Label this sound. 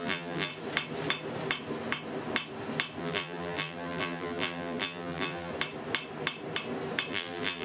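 hammer on anvil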